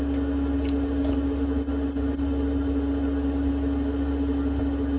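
Steady low hum with a few faint ticks from a small screwdriver driving tiny screws into an iPhone 11 screen's earpiece bracket. Short high-pitched chirps come in two clusters, about two seconds in and again near the end.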